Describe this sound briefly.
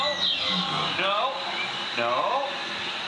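A man's voice calling out "no" several times over a steady background hiss of crowd noise.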